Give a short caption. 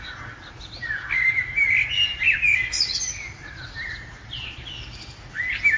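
Eurasian blackbird singing.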